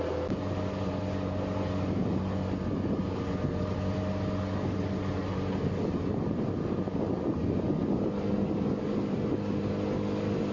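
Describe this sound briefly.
Motorboat engine running steadily under way.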